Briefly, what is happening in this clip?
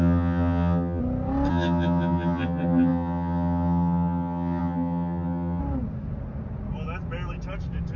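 Supercharged LT4 V8 of a C7 Corvette Z06, heard from inside the cabin as the car accelerates through the gears.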